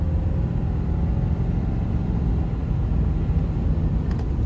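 Engine and road noise inside a pickup truck's cab while driving, a steady low drone.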